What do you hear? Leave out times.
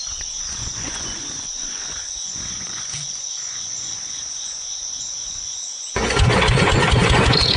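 A steady high-pitched whine.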